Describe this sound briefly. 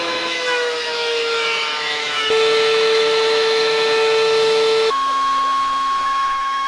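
Power tools running in a woodworking shop, in several edited stretches: a steady motor whine from the CNC router's spindle.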